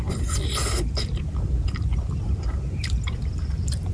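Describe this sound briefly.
A person eating instant noodles with chopsticks: chewing.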